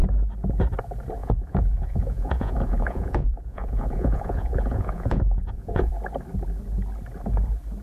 Coquina Beach Mangrove, Bradenton Beach, Florida, USA - Red Mangrove Prop Roots
Contact mics attached to red mangrove prop roots that move against each other with the changing surf.
Florida, United States, 22 March 2021